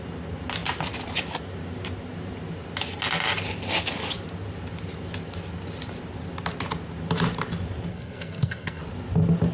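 Irregular clicks and knocks of a plastic typewriter-style keyboard being handled while a foam packing insert and a metal stand are lifted out and set against it. The sharpest knock comes about seven seconds in.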